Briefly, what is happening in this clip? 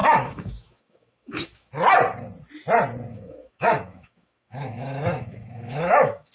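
Miniature schnauzer barking in short clusters of sharp barks, with lower, drawn-out growling grumbles whose pitch bends up and down in between.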